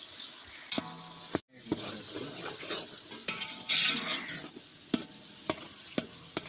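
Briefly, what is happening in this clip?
Onion, green chilli and tomato masala frying and sizzling in ghee in a large metal pot, stirred with a steel ladle. The sizzle grows louder in stretches as the mixture is stirred.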